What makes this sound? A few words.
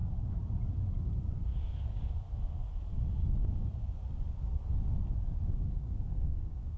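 geese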